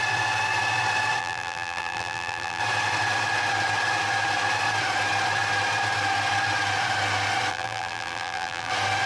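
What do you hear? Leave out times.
Small electric food chopper's motor running steadily with a high whine over a low hum, mincing chicken with soaked bread.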